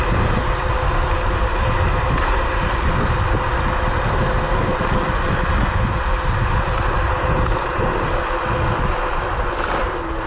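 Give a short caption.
Bluetran Lightning 72V electric scooter being ridden.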